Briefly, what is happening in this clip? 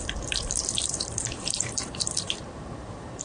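Thick melted lipstick pouring from a small glass beaker into a metal lipstick mould.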